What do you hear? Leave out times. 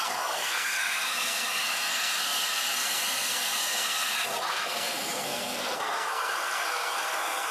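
Gas soldering torch burning with a steady, loud hiss while heating a copper pipe coupling for soldering.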